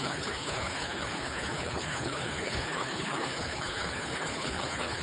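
A small rocky stream rushing steadily over stones.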